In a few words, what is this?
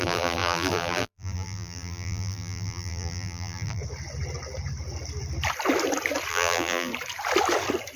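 floodwater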